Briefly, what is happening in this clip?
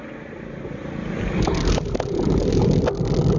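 Wind rushing over the microphone of a camera mounted on a moving road bike, with tyre and road noise.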